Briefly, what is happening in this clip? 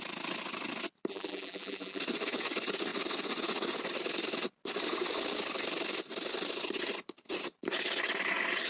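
A rag rubbing over the ridged plastic body of a toy trailer, stripping old layers of paint.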